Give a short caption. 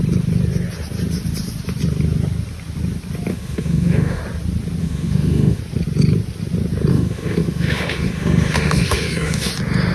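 Orange tabby cat purring while being stroked: a quiet, low rumble that swells and fades with each breath.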